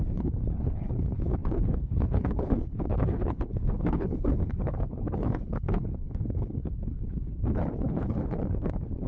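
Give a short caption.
Wind buffeting a phone microphone, over scraping, knocking and handling noise from digging into mangrove mud by hand after a burrowing crab.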